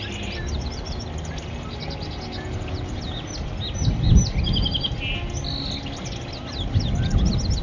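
Small songbirds chirping and twittering: many short high chips overlapping, with a couple of quick trills in the middle. A low rumble runs underneath, with a louder low thump about four seconds in and another near the end.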